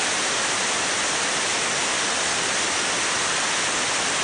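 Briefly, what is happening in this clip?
Steady rushing wind noise from airflow at about 170 mph over a microphone mounted outside, under the wing of a Cessna 205 in flight.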